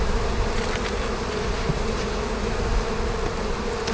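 Honeybees buzzing in a steady hum around an opened hive, with a short click near the end.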